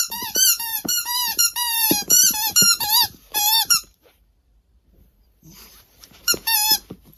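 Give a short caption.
A dog's squeaky toy being chewed, squeaking rapidly in bursts of many quick squeaks, each one bending in pitch.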